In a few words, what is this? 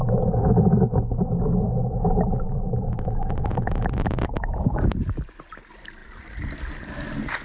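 rake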